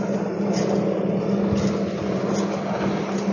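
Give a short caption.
Wind and water noise aboard a small fiberglass sailboat under way in choppy water: an even rush with short irregular splashes or crackles, over a steady low hum.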